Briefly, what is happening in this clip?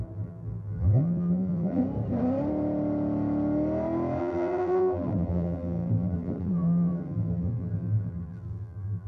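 Supercharged 6.2-litre LT4 V8 of a 2015 Corvette Z06, heard from inside the car.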